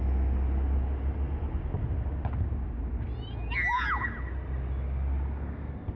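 A football being kicked, heard as two sharp knocks about half a second apart roughly two seconds in, over a steady low rumble of wind on the microphone. A brief shout comes near four seconds.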